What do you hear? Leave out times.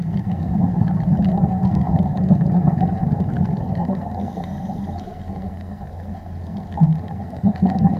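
Scuba diver breathing through a regulator underwater.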